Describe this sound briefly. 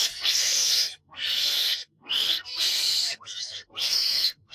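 Recorded calls of a chồn đèn, a small wild weasel-like carnivore, in a quick, uneven string of high-pitched, raspy cries split by brief gaps. A faint steady low hum runs under them.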